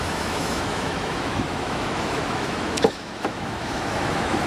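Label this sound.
wind noise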